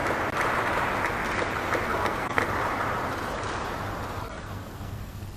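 Seated audience applauding steadily, dying down near the end.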